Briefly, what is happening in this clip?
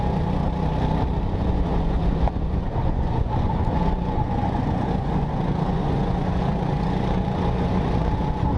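Go-kart engine running at racing speed, loud and steady, its whine rising and falling in pitch as the kart speeds up and slows through the corners.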